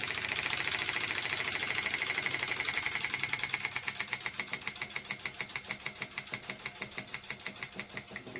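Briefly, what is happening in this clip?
Ind-X electrically heated toy steam engine running, its single oscillating cylinder exhausting steam in rapid chuffs.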